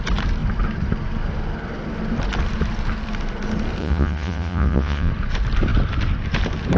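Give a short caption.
Wind buffeting the microphone of a camera on a moving bicycle, over a steady low rumble, with frequent small knocks and rattles from the bike over the street.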